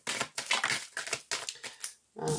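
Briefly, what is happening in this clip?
Oracle cards being handled and shuffled: a run of quick, sharp papery clicks.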